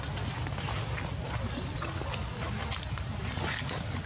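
Steady low rumble of wind on the microphone, with scattered light ticks and rustles of macaques moving over dirt and leaf litter.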